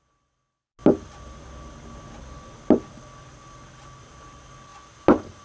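Three sharp knocks about two seconds apart, each with a short ringing tail, starting about half a second in after dead silence, over a faint steady hum.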